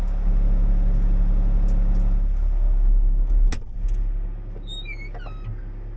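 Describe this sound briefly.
Bobcat T66 compact track loader's diesel engine running at working throttle.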